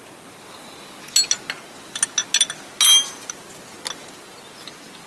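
A steel spanner clinking against bolts and fittings on a diesel engine's fuel pump area: a scatter of short, sharp metallic clinks, the loudest about three seconds in.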